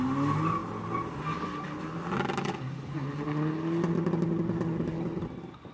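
Tuned 2.0 TDI diesel engine of a VW Golf V accelerating hard from a standing start. The revs climb, drop briefly at a gear change about three seconds in, climb again, then fade as the car pulls away.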